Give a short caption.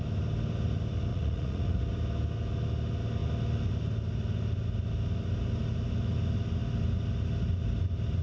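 A Cessna 172's piston engine and propeller running steadily in flight, heard from inside the cockpit.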